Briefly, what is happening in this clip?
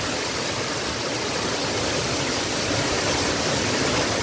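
Strong gusting wind of a dust storm rushing through trees, a steady noise with a restless low rumble of wind on the microphone.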